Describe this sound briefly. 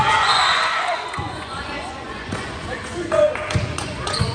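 A basketball is dribbled on a hardwood gym floor, with its thuds ringing in a large hall. Voices shout across the court, and a few short high squeaks come through.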